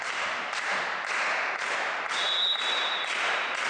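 Spectators clapping in a steady rhythm, about two claps a second, echoing in a large sports hall. A brief high whistle tone sounds about two seconds in, and a sharp smack comes near the end.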